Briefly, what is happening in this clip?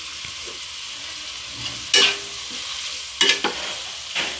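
Chopped onion and spice pastes sizzling in hot oil in a nonstick wok as they are stirred together, with a metal spatula scraping and clicking against the pan at irregular intervals.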